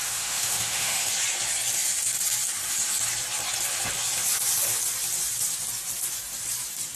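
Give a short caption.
Jalebi batter frying in hot oil in a pan.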